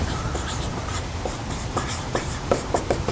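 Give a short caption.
Dry-erase marker writing on a whiteboard: faint quick scratching strokes.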